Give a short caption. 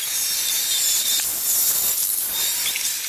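iRobot Roomba 870 robot vacuum running, its motor and brushes making a steady, mostly high-pitched mechanical whir. The sound drops out or changes abruptly several times.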